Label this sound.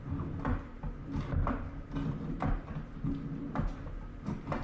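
cheese grater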